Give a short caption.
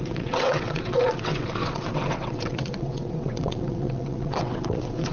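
Soda sipped through a straw, close to the microphone.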